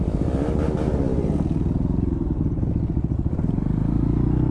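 Motorcycle engine running at low speed under the rider, its firing pulses steady, becoming louder and more even about four seconds in.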